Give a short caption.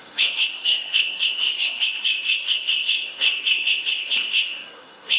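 Green leafbird (cucak ijo) singing long runs of rapid, fast-repeated chattering notes with higher whistled notes breaking in now and then. The runs are separated by short pauses.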